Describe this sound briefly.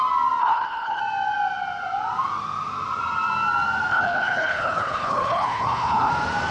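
Wailing emergency sirens of a paramedic rescue ambulance and a sheriff's patrol car responding together.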